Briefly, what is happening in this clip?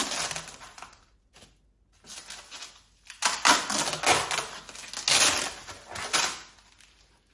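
Bike packaging being unwrapped by hand: crinkling, rustling and tearing of wrapping material in a short burst.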